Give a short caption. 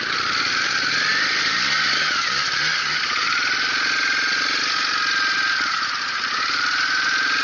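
Trials motorcycle engines running at low speed on a rough, steep trail.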